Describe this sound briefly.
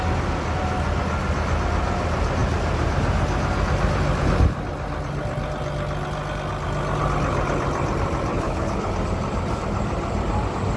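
A line of diesel farm tractors, among them a Claas and a red International, driving past one after another with their engines running steadily and engine and transmission notes rising and falling as each goes by. There are two short sharp knocks.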